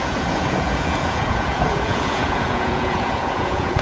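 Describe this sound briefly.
Dortmund Stadtbahn light-rail car running on its track with steady rolling noise, drawing away, mixed with road traffic.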